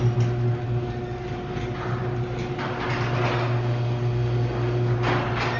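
LiftMaster/Chamberlain chain-drive garage door opener running on a newly replaced gear and sprocket, closing the door: a steady motor hum with irregular clatter from the chain, trolley and door.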